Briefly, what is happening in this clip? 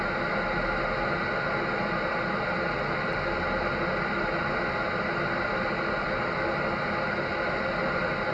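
Electric dryer running continuously: a steady whir of motor and fan noise with a few constant tones in it, unchanging in level, used as soothing white noise for babies.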